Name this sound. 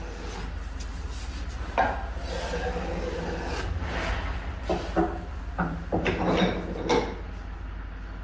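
hand plane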